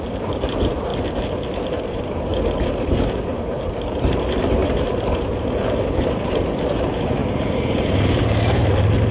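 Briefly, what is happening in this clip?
Motorcycle engine running as the bike is ridden.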